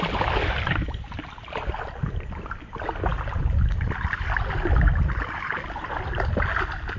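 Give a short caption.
Shallow river water sloshing and splashing around legs as people wade through it, in an irregular run of small splashes.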